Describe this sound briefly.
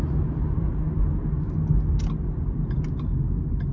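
2014 Ford Mustang with stock exhaust driving, heard from inside the cabin.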